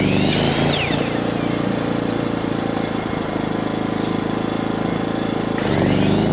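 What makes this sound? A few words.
chainsaw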